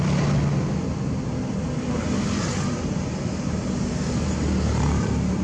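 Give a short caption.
Heavy truck's diesel engine running under way, heard from inside the cab.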